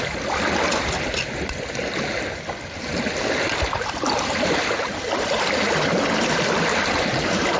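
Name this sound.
lake waves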